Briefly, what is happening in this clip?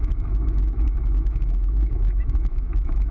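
Steady, loud rolling rumble of a scooter's tyres on a gravel road, mixed with wind buffeting the mounted microphone.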